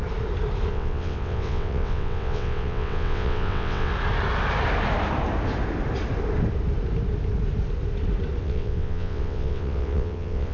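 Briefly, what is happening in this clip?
Ride noise from a camera on a moving bicycle on wet roads: wind rumble on the microphone and tyre noise, with a steady hum throughout.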